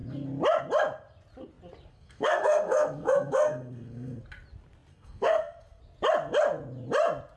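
Dog barking in sharp, loud barks in three bursts: two, then a quick run of five, then four more spaced out.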